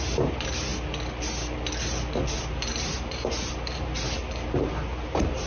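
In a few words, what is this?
spray paint can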